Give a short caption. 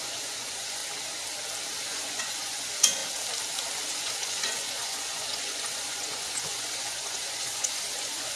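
Floured cube steak frying in hot oil in a cast-iron skillet: a steady sizzle.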